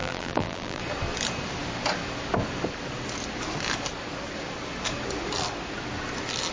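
Filleting knife scraping along the bones of an olive flounder in short, scratchy strokes with small clicks, over steady background noise.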